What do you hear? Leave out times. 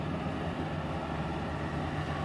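Maxxi Bimo 110 Plus rice combine harvester running steadily while it cuts and threshes standing rice: a constant, even engine drone with a strong low hum.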